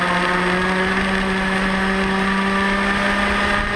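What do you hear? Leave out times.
Rotax Mini Max 125cc two-stroke kart engine heard onboard at racing speed, its pitch mostly high and steady.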